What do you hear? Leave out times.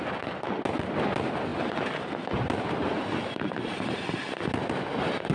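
Fireworks going off.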